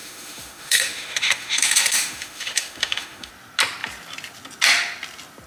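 Hands working on an oil catch can and its mounting bracket in an engine bay: a few sharp clicks and knocks of parts being handled, with a quick rattling run of clicks about one and a half seconds in.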